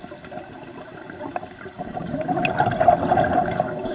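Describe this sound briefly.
Scuba diver breathing through a regulator underwater: slow breaths, with exhaled bubbles gushing out in long bursts and a short high hiss of inhaled air after most of them, about four breaths in all.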